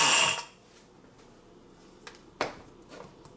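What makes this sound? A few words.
coffee grinder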